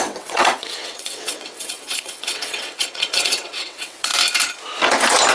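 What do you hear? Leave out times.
Steel hex bolt and washer being taken out of a threaded hole in a metal chuck backing plate and set down on the plate: three sharp metallic clinks, lighter ticking.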